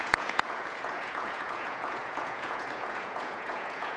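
Legislators applauding: a few loud, close claps in the first second, then steady applause from the chamber.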